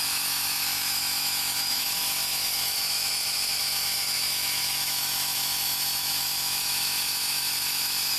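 Workzone Titanium 20 V cordless air compressor running steadily, pumping air into a car tyre through its hose: a loud, even mechanical drone.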